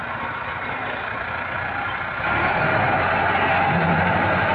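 Massey Ferguson 385 tractor's four-cylinder diesel engine running as it tows a loaded thresher through loose sand. About halfway through, the engine gets louder and stays up as it works harder under the load.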